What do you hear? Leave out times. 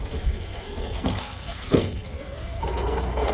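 Radio-controlled Jeep rock crawler with a brushless motor, its motor and gear train whirring in stop-start bursts as it crawls over sand and rocks, broken by many short pauses.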